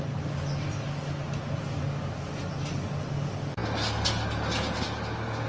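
A steady, low mechanical hum that changes abruptly about four seconds in, followed by a few sharp clicks.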